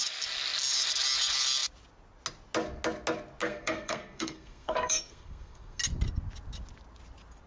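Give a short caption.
Angle grinder running under load, grinding down the edges of a hole freshly bored in a metal plate: a steady whine that dips and changes as the disc bites.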